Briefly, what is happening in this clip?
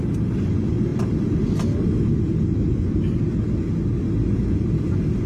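Steady low cabin roar of a Boeing 737 airliner in descent toward landing: engine and airflow noise heard inside the cabin.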